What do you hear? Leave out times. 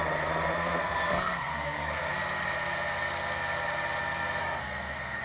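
Blade 350QX quadcopter's electric motors and propellers whining steadily, heard close from its onboard camera, with small shifts in pitch as it manoeuvres.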